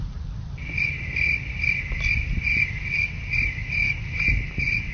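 A cricket chirping steadily, a high-pitched pulse about twice a second, starting about a second in, over a low rumble of wind on the microphone.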